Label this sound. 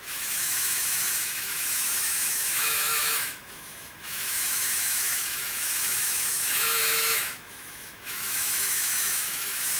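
LEGO motor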